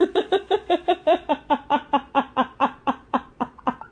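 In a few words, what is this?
laughter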